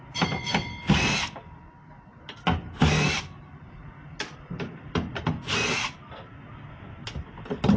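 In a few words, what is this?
power driver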